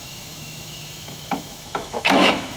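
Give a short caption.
Cordless nail gun firing nails into wooden trim overhead.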